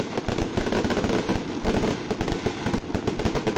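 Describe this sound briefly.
Fireworks display.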